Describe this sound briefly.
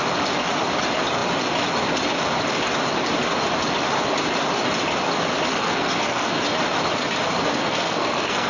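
Corrugated-box flexo printer-slotter folder-gluer running in production: a steady, dense mechanical clatter of the machine feeding and folding printed board sheets, with no pauses.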